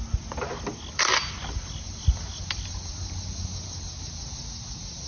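Handling noise as ear muffs go on and a shotgun is brought to the shoulder: a brief sharp knock about a second in, a smaller click a little later and a few soft thumps. Steady insect drone underneath.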